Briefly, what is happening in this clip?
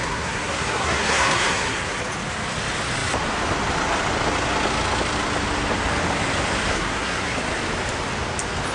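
Street traffic of cars and motorbikes running past.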